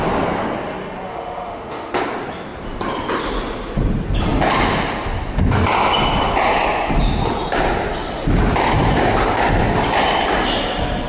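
A squash rally: the ball cracking off the rackets and smacking the walls, a string of sharp hits about once a second that ring in the court, with short high squeaks from shoes on the wooden floor.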